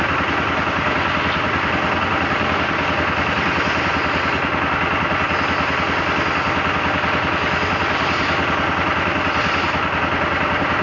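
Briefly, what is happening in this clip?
An engine idling steadily, with rain falling on the road.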